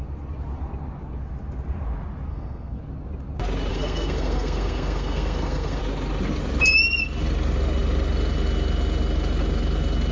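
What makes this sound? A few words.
vehicle engine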